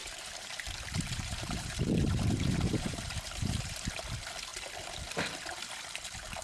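Steady trickle of water from a backyard garden pond. About two seconds in, a low rumble lasts for about a second.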